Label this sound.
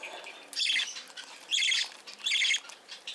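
budgerigar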